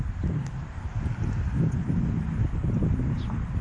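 Wind buffeting the microphone: an irregular low rumble.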